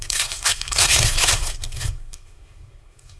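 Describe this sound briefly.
A trading card pack wrapper being torn open.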